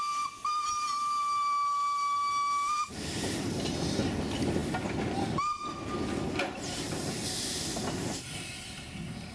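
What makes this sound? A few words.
steam locomotive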